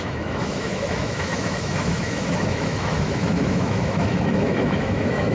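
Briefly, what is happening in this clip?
Steam locomotive running past, its wheels clattering over the rails.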